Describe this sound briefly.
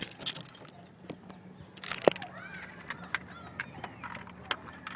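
Keys jangling and clicking at the ignition.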